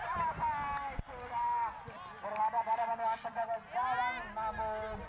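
Several people shouting and calling out over one another, in high, strained voices that are loudest in the second half. A single sharp knock comes about a second in.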